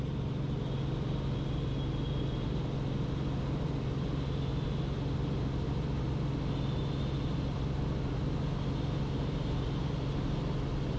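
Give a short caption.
Helicopter in flight: engine and rotor running steadily, an even, loud low hum with no change in pitch.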